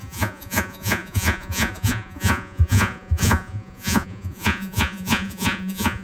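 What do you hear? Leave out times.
Knife chopping a red onion on a wooden cutting board.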